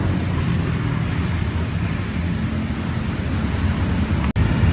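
Steady low rumbling outdoor background noise. It cuts out for an instant about four and a half seconds in.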